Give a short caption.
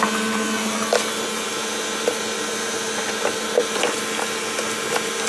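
Microwave oven being set and started.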